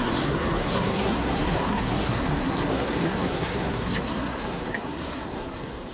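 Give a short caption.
Water from a garden hose, gravity-fed from a rain barrel, running out of a spray nozzle onto garden soil and plants.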